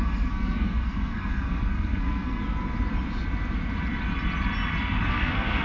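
Avro Vulcan bomber's four Rolls-Royce Olympus turbojets in flight: a deep steady rumble, with a whine that rises in pitch and grows louder about four and a half seconds in as the bomber comes closer.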